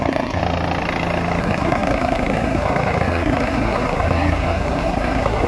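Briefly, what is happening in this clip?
Single-rotor turbine helicopter running loud and steady as it flies in, sets down on the helipad and keeps running on the pad with its rotors turning.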